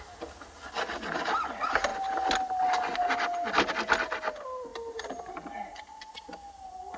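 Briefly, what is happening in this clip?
Animals howling, several long falling howls overlapping one another, mixed with a stretch of dense scratching and scraping, the sound of digging at a wall.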